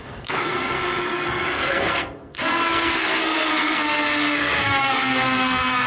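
Small electric car-trailer winch winding in its cable. The motor runs for about two seconds, stops briefly, then runs again steadily, its pitch slowly sinking.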